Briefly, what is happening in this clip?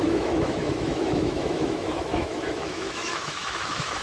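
Passenger train running at speed, its wheels rattling on the rails as heard from an open coach door.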